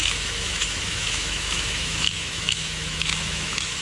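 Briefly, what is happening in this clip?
Chicken and chopped vegetables sizzling steadily as they fry in a non-stick pot.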